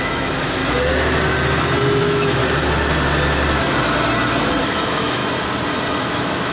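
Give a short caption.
Forklift running, heard from the operator's cab: a steady mechanical din with squeaky high tones.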